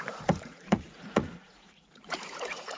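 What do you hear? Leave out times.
Handling noise on a fishing boat while a hooked bass is fought.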